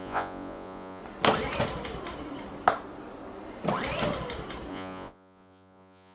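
Two pulls on the recoil starter cord of a Ryobi 1600/2000-watt four-stroke inverter generator, about a second and a half and about four seconds in. Each pull gives a quick rattling whir as the engine turns over, but the engine does not catch. The sound cuts off abruptly about five seconds in.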